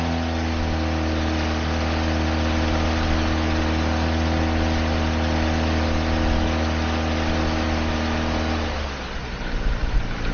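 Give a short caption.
Viking aircraft engine running and turning the propeller of a light sport aircraft.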